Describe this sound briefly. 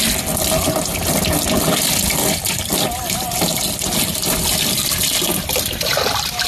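Water poured from a plastic mug over a gutted grey mullet, splashing off the fish and trickling into a plastic tub as the fish is rinsed by hand.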